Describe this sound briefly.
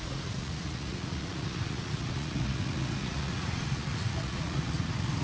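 Motorbike traffic passing on a road: a steady, low engine drone.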